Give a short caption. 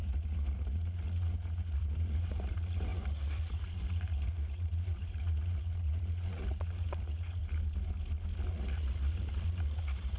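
Flexwing microlight's rear-mounted engine and pusher propeller running at taxi power with a low, continuous drone that dips briefly a few times. The engine is running rough, missing a lot at anything below full throttle.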